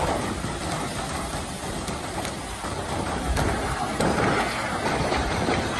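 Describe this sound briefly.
Advancing lava flow front crackling and rumbling: a dense steady noise with many small sharp cracks throughout.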